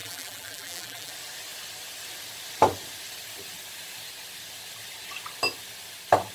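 Butter-and-flour roux with freshly added cream sizzling steadily in a hot frying pan. Three sharp clicks cut through it, one about two and a half seconds in and two near the end.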